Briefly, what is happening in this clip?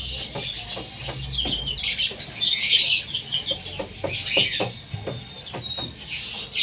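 Whistling ducks and their ducklings calling: a steady stream of short, high chirps and whistles in irregular bursts.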